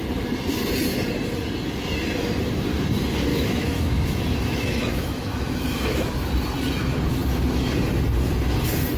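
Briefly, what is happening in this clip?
Double-stack container cars of a CN intermodal freight train rolling past at steady speed: a continuous low rumble of steel wheels on the rails, with irregular clicking as the trucks cross rail joints.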